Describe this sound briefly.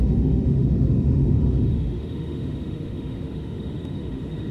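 Cabin noise of an Airbus A321neo in flight, heard from a rear window seat: a loud, steady low rush of airflow and its CFM LEAP-1A engines.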